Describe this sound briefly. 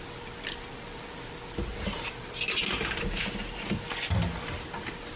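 Kitchen clatter.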